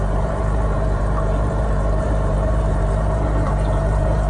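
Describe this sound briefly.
Aquarium filter and pump running with a steady hum over trickling, bubbling water.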